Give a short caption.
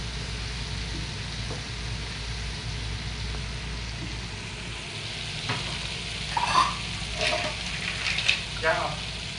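Food frying in hot oil in a wok, a steady sizzle.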